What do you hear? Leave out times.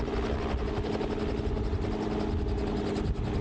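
Robinson R44 helicopter running steadily, with its rotors turning and its six-cylinder Lycoming piston engine going, as it hovers and sets down.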